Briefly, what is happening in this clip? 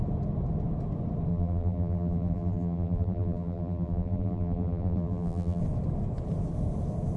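Steady low rumble of a VDL Futura coach's engine and tyres on the road, heard inside the passenger cabin while under way, with a steady low hum and faint clicks and rattles from the interior.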